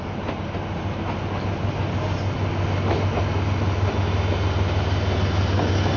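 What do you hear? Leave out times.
Diesel-hauled freight train passing.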